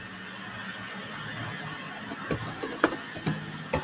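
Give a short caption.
Typing on a computer keyboard.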